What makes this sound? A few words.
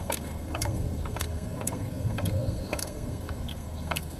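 differential gears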